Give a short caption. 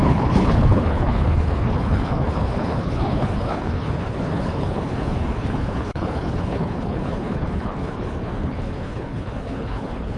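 City street traffic on a cobbled street with tram tracks: a heavy, steady low rumble of traffic.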